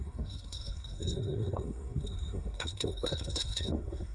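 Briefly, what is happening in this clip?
Steady low wind and road rumble from a road bicycle being ridden.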